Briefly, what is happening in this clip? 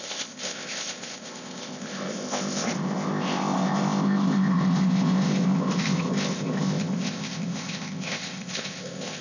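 Thin disposable plastic gloves crinkling and rustling with small clicks as gloved hands work on a goat's wound.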